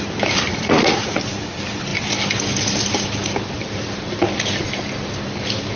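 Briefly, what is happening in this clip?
Hands kneading and mixing a crumbly paneer-and-cheese stuffing with crushed fried papad in a glass bowl: soft rustling and crunching, with scattered sharp clicks against the glass.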